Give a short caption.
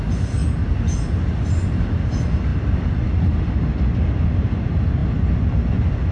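BNSF intermodal freight train's cars rolling past slowly on a curve: a steady low rumble of wheels on rail.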